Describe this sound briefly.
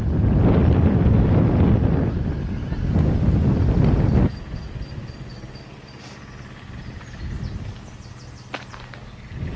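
Wind buffeting the camcorder's microphone: a heavy, gusting low rumble that swells and eases.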